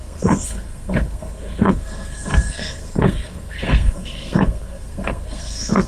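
Windscreen wipers sweeping across a rain-wet windscreen on a fast setting, each stroke making a short rubbing sound about every 0.7 seconds, over a faint low hum.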